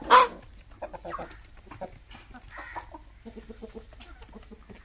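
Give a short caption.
A flock of chickens clucking while they peck at feed.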